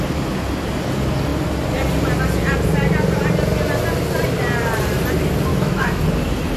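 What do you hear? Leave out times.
A steady low rumble.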